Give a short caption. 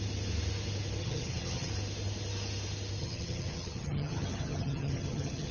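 Compressed-air paint spray gun spraying paint onto a car body panel: a steady hiss of air and atomised paint over a low hum.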